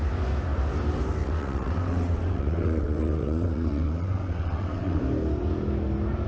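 Open-wheel dirt modified's V8 engine idling with a steady, deep rumble, with indistinct voices faintly over it about halfway through and near the end.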